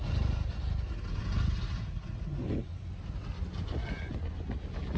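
Car driving, heard from inside the cabin: a loud, steady low rumble of road and wind noise, with a couple of brief higher sounds near the middle.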